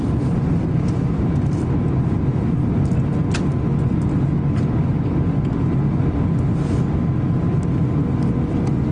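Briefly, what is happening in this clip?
Steady cabin noise inside an Airbus A350-900 in descent: an even rumble of its Rolls-Royce Trent XWB engines and airflow over the fuselage, with a faint steady hum on top.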